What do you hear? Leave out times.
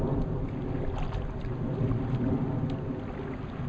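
Wind buffeting the microphone in a steady low rumble, with small splashes of water around a floating sailboard.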